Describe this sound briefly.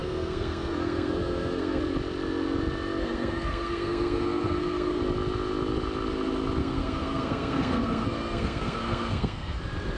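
Motorcycle engine running while riding, heard from the rider's seat, with wind noise on the microphone. The engine note climbs slowly.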